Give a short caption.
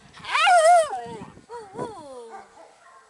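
A dog whining.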